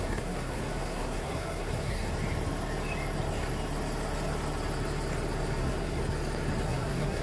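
A steady low hum with a faint noisy background, unchanging throughout.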